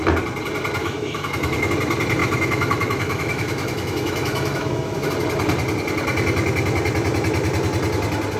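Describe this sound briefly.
Motor-driven scroll saw running and cutting through thick softwood.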